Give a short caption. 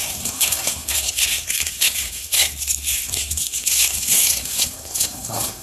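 Camouflage fabric of a collapsed pop-up hunting blind rustling and crinkling in many short, irregular strokes as it is pulled and pushed back up by hand.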